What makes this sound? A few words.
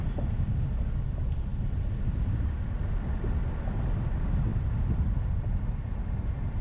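car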